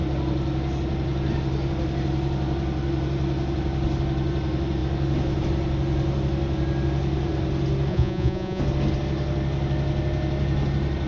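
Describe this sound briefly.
Diesel railcar's engine running under load as the train pulls out and gathers speed.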